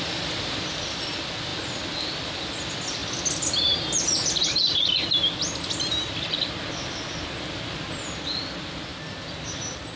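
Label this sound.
bird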